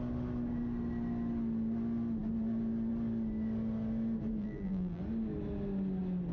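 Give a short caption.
Citroën C2 R2 rally car's four-cylinder engine heard from on board, held at high revs under load.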